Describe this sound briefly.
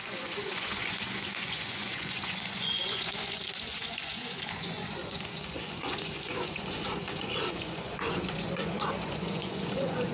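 A pot of soup boiling on a gas stove, a steady bubbling hiss with scattered clinks.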